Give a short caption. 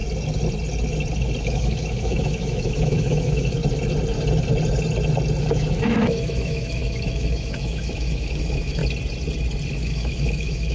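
Steady low rush of aquarium water heard from inside the tank through a submerged action camera.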